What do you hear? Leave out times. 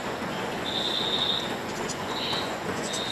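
Insect chirping in the background, likely a cricket: short, high-pitched chirps repeating at uneven intervals, over a faint marker writing on paper.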